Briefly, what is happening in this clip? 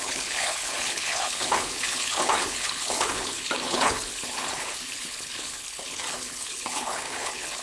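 Small whole potatoes sizzling in hot oil in a kadai, with a spatula stirring them and knocking and scraping against the pan.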